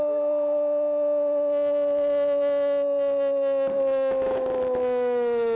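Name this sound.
commentator voice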